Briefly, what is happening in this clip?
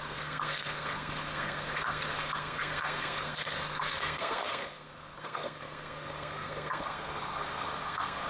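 Cat's Meow battery-powered revolving cat toy running: a low motor hum under a steady rustling scrape as its hidden wand sweeps beneath the nylon cover, with frequent sharp clicks and taps.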